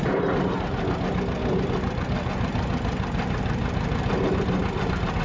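John Deere two-cylinder tractor engine running at low speed with a steady pulsing beat, creeping along a balance beam.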